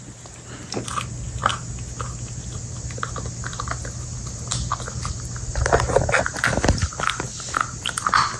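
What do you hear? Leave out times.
A puppy chewing and gnawing on a hard chew: irregular crunches and sharp clicks in bursts, with short pauses between them.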